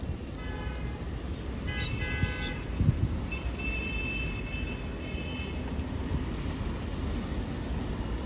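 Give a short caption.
Steady rumble of road traffic at a busy city intersection.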